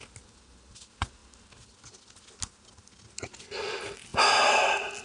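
A few small clicks from fingers handling a radio's dial cord, then, almost four seconds in, a loud rush of breath lasting about a second.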